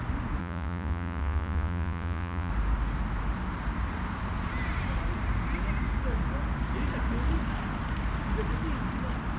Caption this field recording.
Ambiance de la circulation au centre de Cluses.